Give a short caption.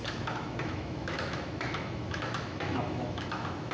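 Irregular metal clicks and clinks of an adjustable wrench being handled and fitted onto an electric scooter's rear axle nut, with a few louder knocks.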